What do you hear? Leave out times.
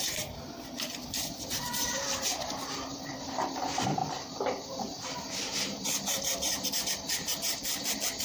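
Hand rubbing and wiping the metal housing of an LPG reducer with a rag.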